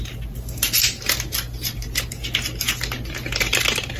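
Sealed wrapper of a small lip gloss being worked open by hand: faint, irregular crinkling and ticking, with one sharper snap about half a second in.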